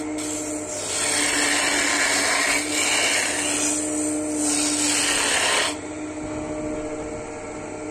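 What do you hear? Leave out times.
Wood lathe running with a steady hum while a hand tool works the spinning wood.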